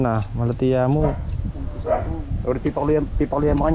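People talking in the local language, voices going back and forth.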